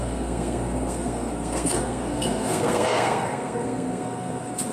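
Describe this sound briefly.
Steady drone of a commercial bakery rack oven and its exhaust hood, broken by metal clanks and knocks as the tall steel oven door is opened and the pan is loaded.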